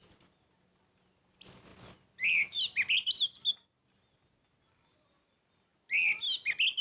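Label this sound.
thrush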